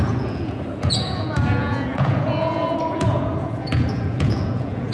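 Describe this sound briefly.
A basketball dribbled on a hardwood gym floor, echoing in the hall amid spectators' voices.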